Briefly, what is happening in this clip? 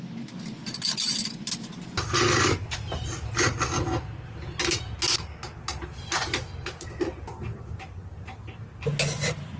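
Scattered metallic clinks and knocks of metal tools and parts being handled during a motorcycle tyre change.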